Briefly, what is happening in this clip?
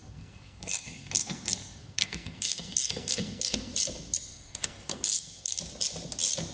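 Hand ratchet clicking in irregular runs of quick clicks as fasteners on a small motorcycle engine's cylinder head are turned.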